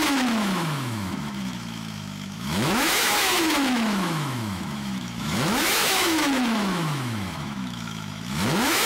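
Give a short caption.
Porsche 997 GT3 RS flat-six, breathing through a de-catted header and a valved catback exhaust, revved repeatedly with the car standing still.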